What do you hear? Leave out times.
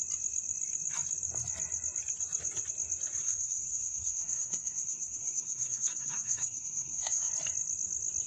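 A steady, high-pitched trill of night insects runs throughout. Over it come repeated short scrapes and clicks of a knife blade scraping the scales off a fish.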